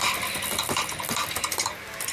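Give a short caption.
Ratchet wrench with a 3/4-inch socket on an extension, making quick metallic clicks as it snugs the nuts onto the tower base-plate studs.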